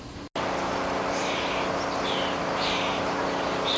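Steady rush of floodwater with a low, steady hum underneath, starting abruptly about half a second in, with a few short bird chirps over it.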